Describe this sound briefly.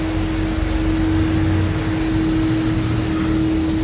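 A steady mechanical hum: one constant tone over a low rumble, unchanging throughout.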